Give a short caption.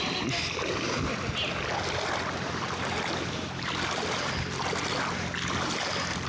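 Muddy floodwater rushing and churning, a steady rushing noise with a few small splashes.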